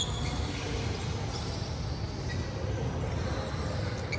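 Steady low rumble of a large indoor gym hall, with a couple of faint, brief high squeaks.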